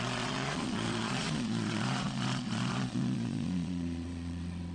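Suzuki off-roader with a V8 engine revved hard under load while climbing a steep muddy bank. The revs waver as the tyres spin and bite, with a few knocks, then fall away after about three seconds.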